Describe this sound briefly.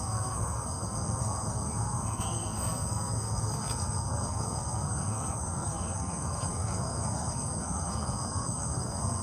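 Steady chorus of insects: several continuous high trills, one of them pulsing on and off, over a low steady rumble.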